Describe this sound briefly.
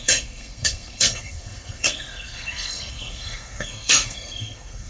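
Birds chirping.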